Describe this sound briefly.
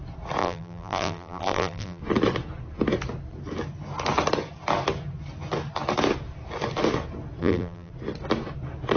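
Packed cornstarch chunks being bitten and crumbled in the hands.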